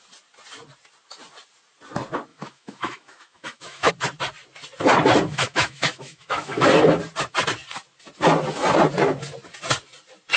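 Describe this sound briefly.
Machete chopping and trimming bamboo: irregular bursts of quick, sharp strikes with short pauses between them.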